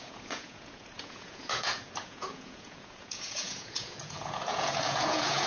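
A few sharp plastic clicks and knocks as a plastic toy puppy on wheels is handled on a tiled floor, then, a little over three and a half seconds in, a steady whirr as the toy runs off across the tiles, cut off abruptly at the end.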